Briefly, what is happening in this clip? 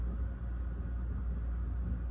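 A 1993 ABB N5 light-rail car running steadily along the track, with a constant low rumble.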